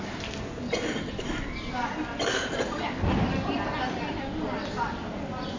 Velissariou, Corfu, Greece - Velissariou Square - Πλατεία Βελισσαρίου
Locals chatting. A motorbike's engine in the background.
Kerkira, Greece, 17 April 2019